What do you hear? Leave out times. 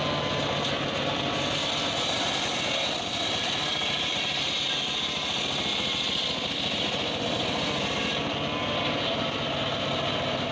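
Engine-driven homemade circular sawbench running steadily.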